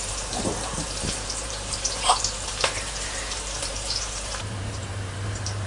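Sliced red onions frying in oil in a stainless steel pot: a soft steady sizzle with scattered light crackles as they brown.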